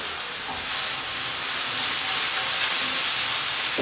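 Green peppers frying in oil in a pan on the hob, a steady sizzle.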